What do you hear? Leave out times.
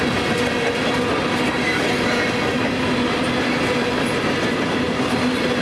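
Freight train of covered hoppers and tank cars rolling steadily past at speed, its wheels running over the rails in a continuous rumble.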